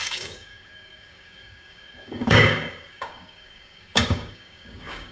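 A last trickle of water into a Philips HD4646 plastic electric kettle, then a few sharp plastic clicks and knocks as its lid is shut, the loudest about two seconds in and a second one about three and a half seconds in.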